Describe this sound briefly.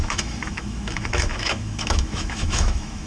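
Irregular clicks and small rattles of a key lockbox hanging on a door handle being worked by hand to open it and get the key out.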